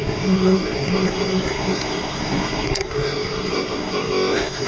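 Steady hum with a constant low tone over a noise hiss, like a computer fan or electrical hum picked up by the microphone, with a single sharp mouse click about three seconds in.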